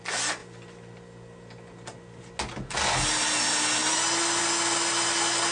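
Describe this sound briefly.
A few short handling clicks.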